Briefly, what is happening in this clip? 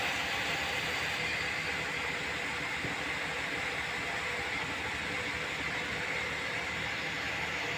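Vertical band sawmill running steadily, its blade sawing a mahogany log into planks, a continuous loud machine noise with a steady hum.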